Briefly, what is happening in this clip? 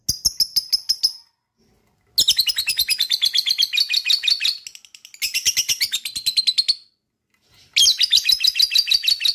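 Lovebird giving its 'ngekek'.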